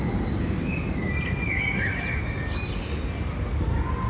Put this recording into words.
Recorded with two DPA 4061 Omni directional microphones in a binaural setup/format. Preferably listen with a decent pair of headphones. Easy and fairly calm evening in village on the outskirts of Amsterdam.